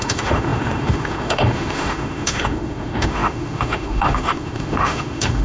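Chopsticks stirring sliced pork and onion in a granite-coated pot, clicking and scraping against the pot in quick, irregular taps.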